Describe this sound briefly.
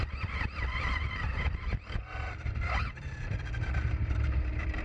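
Vaterra Glamis Uno RC car driving fast, heard from a camera mounted on the car.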